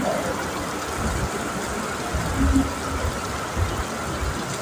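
Steady hiss of heavy rain falling on a paved street.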